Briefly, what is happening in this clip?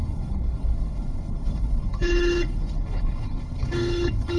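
Car driving, heard from inside the cabin: a steady low engine and road rumble whose pitch rises and falls several times.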